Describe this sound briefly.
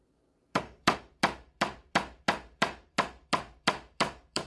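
A hammer tapping the handle of a Phillips screwdriver to drive it through the soft eye of a coconut, punching a hole to drain the milk.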